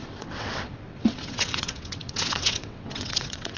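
Small plastic bags of diamond painting drills faintly crinkling and rustling as they are handled and sorted by hand, in short scattered bursts.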